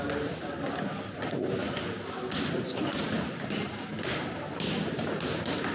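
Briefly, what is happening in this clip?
Footsteps of several people on stone stairs: a run of irregular sharp steps and thuds over a murmur of voices.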